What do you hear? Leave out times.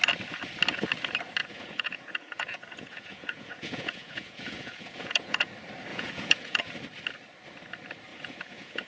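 Steam locomotive standing at a distance and letting off steam, a low rumbling hiss.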